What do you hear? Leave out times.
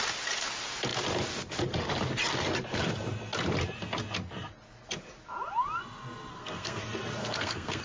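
A VCR mechanism clicking and clunking irregularly, with a motor whirring, as a videotape loads and starts to play.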